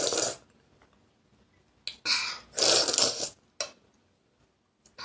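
A young child slurping soup off a spoon: a loud slurp at the start, two more close together between one and a half and three seconds in, and a short one near the end.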